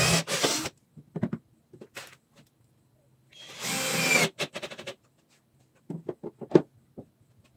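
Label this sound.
power tool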